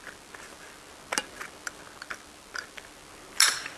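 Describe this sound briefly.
Pliers crimping the rim of a thin aluminium drink-can base to narrow it: faint, scattered crinkles and small clicks of the metal.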